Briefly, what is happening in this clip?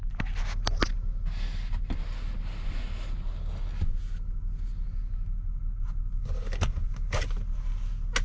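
A 1994 Lexus ES300 with a V6 engine driving, heard as a steady low drone of engine and road. Scattered clicks and knocks run through it.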